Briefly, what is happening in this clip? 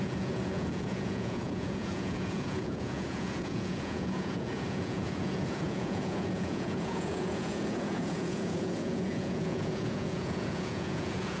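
Loaded coal cars of a freight train rolling steadily past: a continuous rumble of steel wheels on rail, with occasional clacks as the wheels cross the track.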